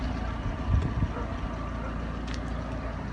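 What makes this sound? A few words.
vehicle engine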